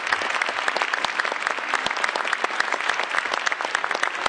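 Audience applauding: many hands clapping at once in a steady, dense patter at the end of a lecture.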